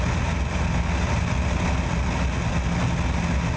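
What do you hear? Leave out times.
Light airplane's piston engine and propeller droning steadily in level flight, with a rush of wind over the airframe.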